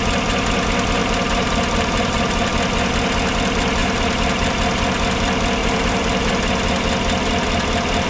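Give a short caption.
A 2014 GMC truck's 5.3-litre V8 idling steadily while misfiring on cylinder three, where the faulty ignition coil now sits.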